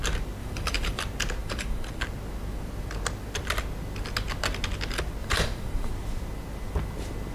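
Computer keyboard typing: two runs of quick keystrokes with a short pause between them, then one louder click about five and a half seconds in.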